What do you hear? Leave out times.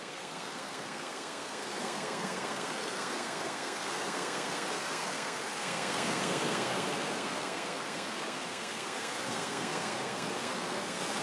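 Small waves rolling gently onto a sandy beach.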